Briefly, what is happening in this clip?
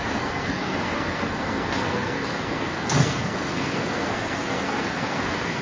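Steady rolling noise of a utility cart driving along a car-assembly-plant aisle, mixed with the plant's machinery hum.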